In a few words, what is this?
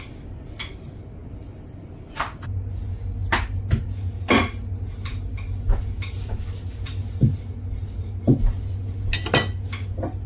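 kitchen utensils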